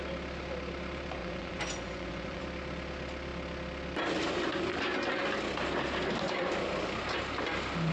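Engine idling steadily. About three and a half seconds in it is joined by a sudden louder run of knocks and clatter that goes on to the end.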